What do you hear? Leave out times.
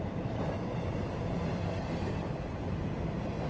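Freight train cars rolling past at close range: a steady rumble of steel wheels on rail with a continuous clickety-clack over the rail joints.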